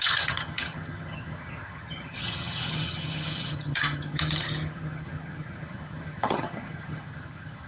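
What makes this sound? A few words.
spray can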